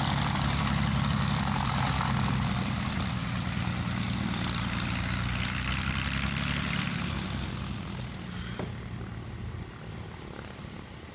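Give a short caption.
Britten-Norman BN-2 Islander's twin engines and propellers droning steadily on the ground as it taxis.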